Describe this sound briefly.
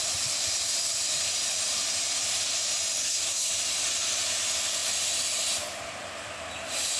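WAG-7 electric locomotive moving slowly, with a steady loud hiss and whine from its cooling blowers; the high part of the hiss drops out briefly a few times.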